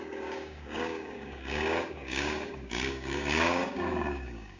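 Modified Maruti Gypsy 4x4's engine revving hard in repeated surges as it climbs a muddy off-road trail, the pitch rising and falling about six times over a low rumble, then cutting off near the end.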